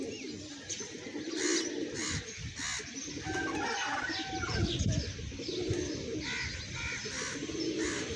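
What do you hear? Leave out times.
Domestic pigeons cooing over and over from a loft full of birds, mixed with short high chirps of other birds.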